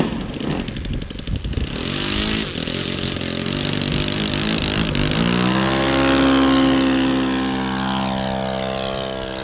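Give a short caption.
Saito FG-21 single-cylinder four-stroke petrol engine running without a muffler on a radio-controlled Piper Cub model.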